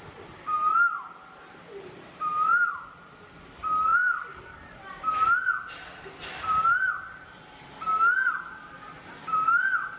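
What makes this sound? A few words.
koel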